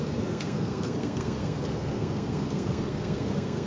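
Steady low background noise, with a few faint short ticks.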